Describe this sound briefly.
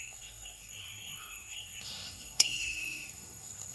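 Garden birds chirping, trilling and whistling over a steady high buzz typical of insects, with a few sharp clicks.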